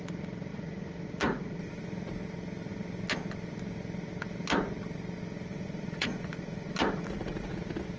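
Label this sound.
fuel tank switch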